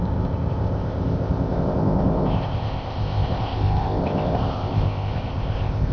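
Wind rushing over the microphone of a camera held out during a tandem paraglider flight: a loud, steady buffeting rumble.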